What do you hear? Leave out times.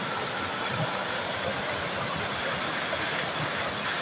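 Shallow rocky forest stream rushing steadily over stones and small cascades: an even, unbroken hiss of flowing water.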